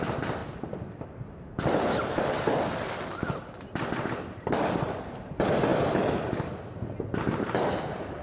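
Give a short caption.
Fireworks going off: a dense, nearly unbroken run of bangs and crackles with only brief lulls.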